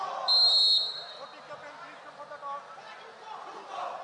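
A short, loud blast on a referee's whistle about half a second in, then the low chatter of a crowd in a large hall.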